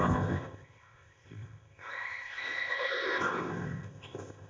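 Horse whinnying. The end of a loud whinny fades out in the first half-second. A second, longer whinny comes about two seconds in and falls in pitch as it trails off.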